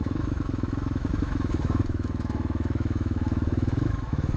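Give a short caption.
Motorcycle engine running continuously.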